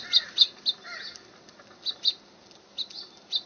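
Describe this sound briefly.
Small songbirds calling: many short, high chirps scattered throughout.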